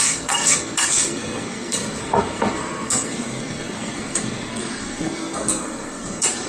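A steel ladle clinking and scraping against a steel kadai as a thin liquid is stirred, with several quick metal clanks in the first second and single clinks every second or so after that.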